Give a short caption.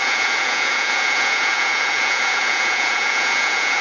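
Electric heat gun running steadily, blowing hot air onto PEX-A pipe to heat it: an even rush of air with a steady high whine.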